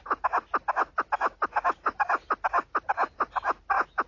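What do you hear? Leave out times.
Female chukar partridge calling.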